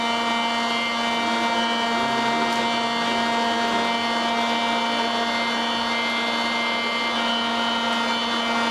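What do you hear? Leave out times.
Popcorn vending machine running while it makes a batch of popcorn: a loud, unchanging electric drone, a low hum with several high whining notes above it.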